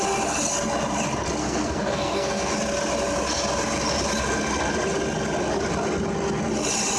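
Engine of a snow-clearing machine running steadily, heard from the operator's seat.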